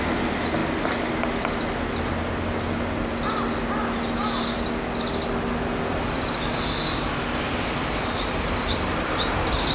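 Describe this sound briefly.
Outdoor ambience with small birds chirping on and off; late on, a bird gives a quick run of about six falling notes.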